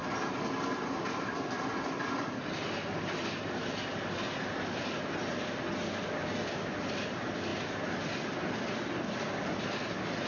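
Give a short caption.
Rubber extruder machine running steadily, a dense mechanical rattle with a faint regular clatter, as it pushes silicone rubber strip out through its die.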